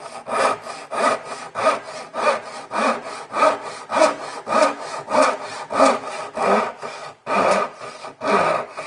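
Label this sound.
hand saw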